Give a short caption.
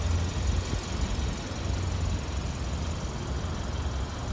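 Strong winter wind gusting across the microphone: a steady low rumble that swells and eases with the gusts, over a faint rushing hiss.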